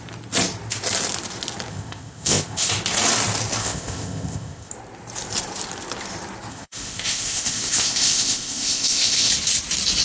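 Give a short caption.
Hands squeezing and kneading a pink slime studded with small foam beads: irregular crackling pops and squishes.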